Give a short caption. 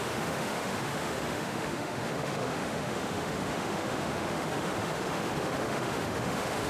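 Ocean surf breaking and washing onto the beach: a steady rush of water that swells and eases slowly.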